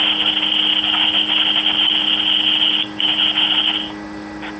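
Scratchy hissing noise from a voicemail recording played back through a phone's small speaker, dropping out briefly about three seconds in and stopping about a second later.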